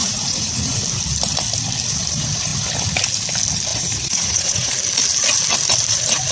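Hot oil sizzling steadily in a clay pot over a wood fire, first with chopped onions frying and then with chopped okra added. From about five seconds in, a slotted metal spoon stirs the pot with a run of sharp clicks and scrapes.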